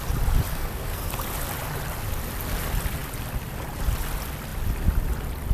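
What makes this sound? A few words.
wind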